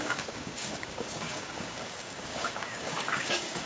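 Scattered footsteps and small knocks as people move about, irregular and not very loud, over a faint room background.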